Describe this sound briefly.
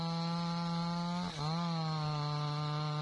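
MAESTRO petrol chainsaw at full throttle cutting through a teak log.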